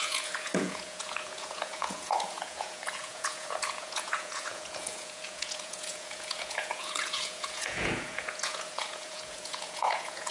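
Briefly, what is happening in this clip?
English cocker spaniel chewing and licking strawberry and celery from a plate: scattered wet clicks, smacks and small crunches.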